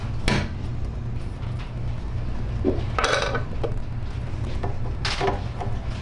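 Metal hand tools and bow-press parts clinking and rattling in short handfuls, a few separate times, with a longer rattle about halfway through, over a steady low hum.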